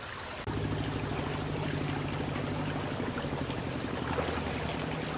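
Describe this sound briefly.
Shallow stream running over rocks, a steady rush of water.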